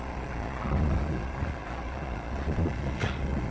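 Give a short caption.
Machinery engines running steadily, the tractor and the boom lift working at a barn roof.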